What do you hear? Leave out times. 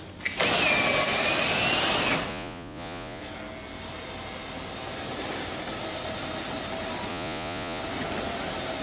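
Cordless drill on a crank bar turning the pop-top caravan's roof winder, lowering the roof. There are a few knocks as the bar goes in.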